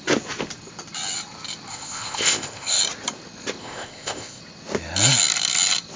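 Fishing reel worked under load while playing a big fish: scattered mechanical clicks and several short rasping runs, the longest and loudest near the end.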